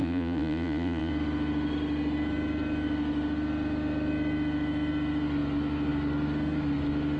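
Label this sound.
tractor engine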